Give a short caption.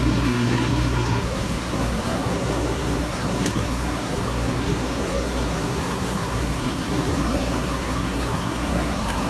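Steady low hum and noise of a shop's fish-tank room, with aquarium air pumps and filters running and air stones bubbling in the tanks.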